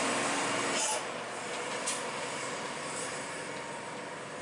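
Diesel engine of a loaded Hino truck running as it passes close by, then falling away about a second in as the truck moves off. Two short hisses sound about one and two seconds in.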